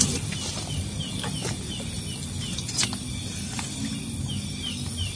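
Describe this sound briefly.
Metal spoons clinking and scraping in plastic bowls: a few sharp clicks.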